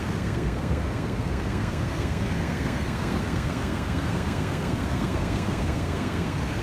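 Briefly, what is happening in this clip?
High Falls on the Muskoka River at flood level, a very heavy volume of water pouring over the rocks in a loud, steady rush.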